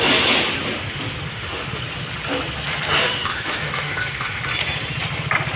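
An engine idling, a low steady throb, with people talking in the background.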